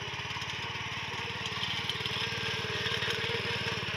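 Petrol-engined walk-behind power tiller running steadily under load as its rotary tines dig through the soil, the engine putting out a fast, even pulse.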